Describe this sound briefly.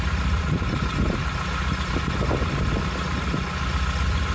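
Truck crane's engine idling steadily, with a few short knocks and clanks as work goes on around the load.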